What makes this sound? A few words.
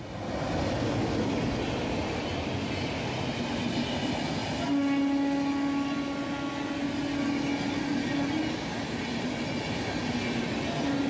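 passing train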